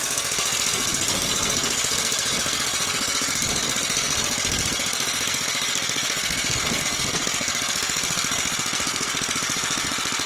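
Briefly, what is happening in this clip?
Freshly rebuilt Norton Villiers F12 small stationary engine running steadily at a low idle, with a rapid even firing beat.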